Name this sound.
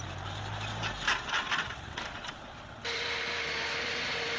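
tractor engine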